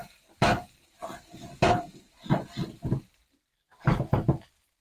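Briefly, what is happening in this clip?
A spatula knocking and scraping against a metal frying pan while whitebait and spring onions are stir-fried.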